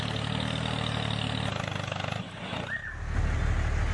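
Motor vehicle engine running with a steady low hum. It dips briefly about two seconds in, then comes back lower and heavier.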